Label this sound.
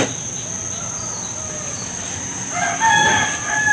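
rooster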